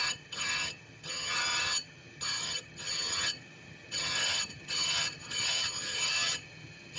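Oregon bench chain grinder's wheel grinding a chainsaw cutter tooth in short, light passes, a high grinding hiss with each touch, a little more than once a second. The grinder motor hums steadily between passes.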